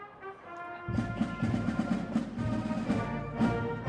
Poschiavo, Schweiz - Blechmusik von Poschiavo
Blechmusik in Poschiavo / Puschlav in der italienischen Schweiz zum Nationalfeiertag